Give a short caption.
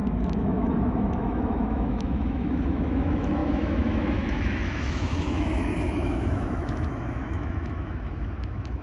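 Jet engine rumble of a four-engined Airbus A340 passing overhead and climbing away, fading steadily.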